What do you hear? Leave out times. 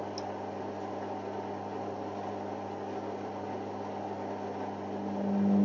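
Beko WM6103 front-loading washing machine running its drum slowly with a steady motor hum, with scattered light knocks from the single item tumbling in the drum, in the spin stage after the wash.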